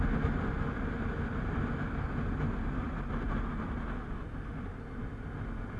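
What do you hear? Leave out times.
Motorcycle engine running at a steady cruise with a low hum, under steady wind rush on the bike-mounted microphone.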